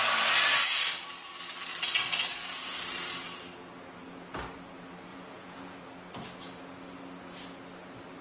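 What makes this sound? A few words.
power tool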